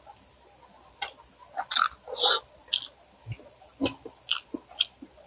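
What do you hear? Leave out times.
Close-miked chewing and mouth smacking of a person eating boiled pig's tail. It comes as scattered short clicks and smacks.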